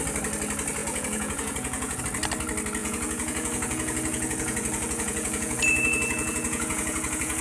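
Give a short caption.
Diesel engine running steadily as it drives a tube well pump, with water gushing and splashing out of the outlet pipe into a concrete channel.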